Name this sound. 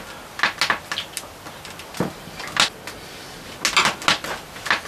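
knocking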